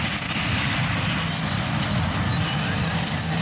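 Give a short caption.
Sunshine 1100 combine harvester running as it cuts wheat.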